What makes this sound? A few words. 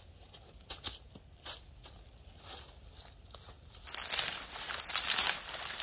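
dry brush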